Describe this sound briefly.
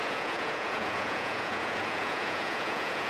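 E5 series Shinkansen train pulling out of the platform, a steady rush of running noise.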